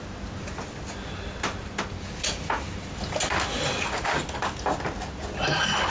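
Scattered light clicks and knocks of a hard drive in its metal mounting bracket being handled and worked at by hand, the sharpest knock about halfway through, with a short scraping rustle near the end.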